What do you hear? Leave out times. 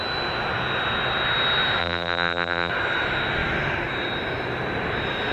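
Kawasaki T-4 jet trainers' twin turbofan engines running at taxi power as several aircraft roll along the runway in line: a steady high-pitched whine over a broad rush.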